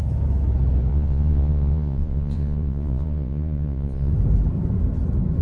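Steady low rumble of a car driving, heard from inside the cabin.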